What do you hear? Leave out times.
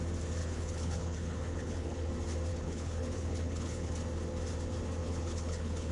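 New Holland grape harvester running steadily while working a vine row, its engine and picking machinery heard from inside the cab as a loud, constant sound with a deep hum.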